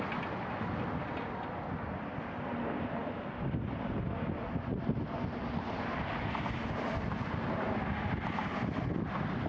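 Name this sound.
jet engine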